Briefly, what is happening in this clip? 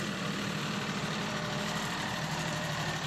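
A Kioti tractor's diesel engine running steadily.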